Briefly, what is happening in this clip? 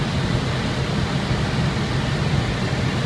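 Steady flight-deck noise of an airliner on final approach: a low, even rumble of airflow and engines with a hiss above it.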